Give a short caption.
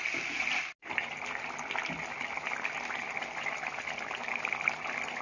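Chicken pieces simmering in their own released juices in an earthenware pot: a faint, steady hiss with small crackles and bubbling.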